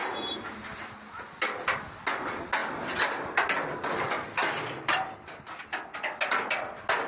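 Panel-beating hammer blows on metal, a long irregular series of sharp strikes about one or two a second, each ringing briefly.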